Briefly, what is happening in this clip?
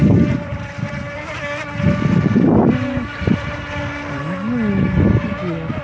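Small battery-powered radio-controlled boat motor whining steadily as the boat runs across the water.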